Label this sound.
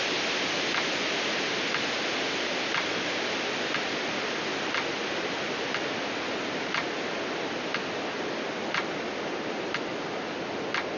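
metronome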